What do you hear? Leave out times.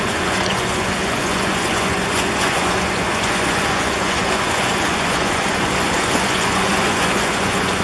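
Container ship under way close by.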